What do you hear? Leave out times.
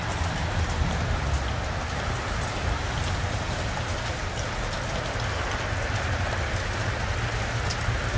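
Steady rain falling, with many small sharp drop ticks, over a continuous low rumble.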